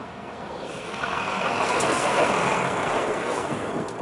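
Box truck driving slowly past close by on a cobbled street, its engine and tyres growing louder from about a second in as it comes alongside.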